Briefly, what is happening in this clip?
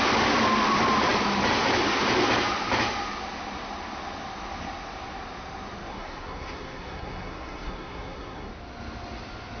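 Meitetsu electric express trains passing at high speed, wheels clattering over the rails.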